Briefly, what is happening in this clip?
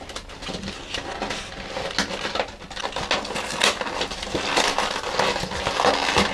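A cardboard toy box being pried open and plastic-wrapped pieces pulled out: plastic crinkling and cardboard rustling.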